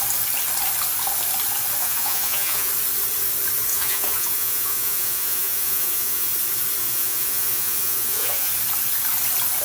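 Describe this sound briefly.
Bathroom sink tap running steadily while a face is washed under it, with faint splashes now and then.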